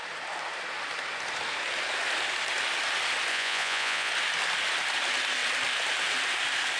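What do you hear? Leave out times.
Model railway trains running on the track: a steady hissing rattle of small wheels on rails with motor whirr.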